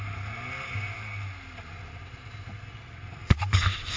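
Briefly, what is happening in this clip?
Snowmobile engine running while riding on a snowy trail, its pitch rising and falling as the throttle changes.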